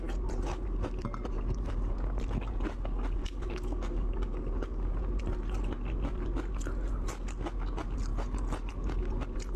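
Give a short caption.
Close-miked crunching bites and chewing of raw red onion: a dense run of crisp, crackling clicks throughout, over a steady low hum.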